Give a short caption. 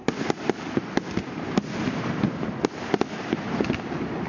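Fireworks display: aerial shells bursting with dense crackling and popping.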